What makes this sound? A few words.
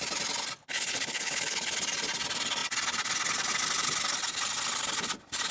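blade on foam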